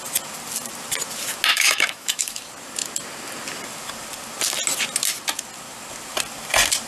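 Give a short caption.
Small metal nail file rasping along the cut edges of slots in chipboard, in short irregular strokes, cleaning off loose dusty fibres.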